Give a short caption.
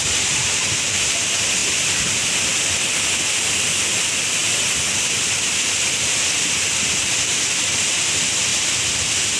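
Waterfall.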